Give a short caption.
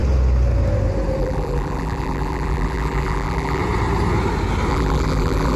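Diesel engines of fire-department trucks driving slowly past at close range, a crane truck among them, running steadily.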